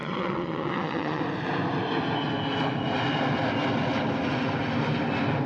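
An airplane passing overhead: a loud, steady engine rumble with a faint whine. It builds to its loudest about four seconds in, and the whine falls slightly in pitch as the plane goes by.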